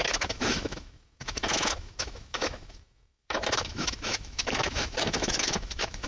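Light metallic clicks, rattles and scrapes as a workbench clamp's metal T-handle is handled and turned to hold the slab down, in short irregular bursts.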